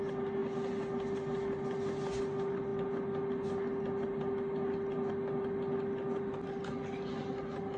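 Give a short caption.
Canon PIXMA G3420 ink tank printer's mechanism whirring with a steady hum as it runs its first-time ink system initialization after the tanks are filled.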